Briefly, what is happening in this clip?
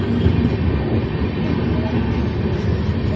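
Indian Railways passenger coaches rolling past close by: a steady rumble of wheels on the rails.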